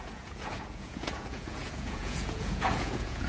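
Pigs moving about on a concrete pen floor: faint scuffs and shuffling over low background noise, with no calls.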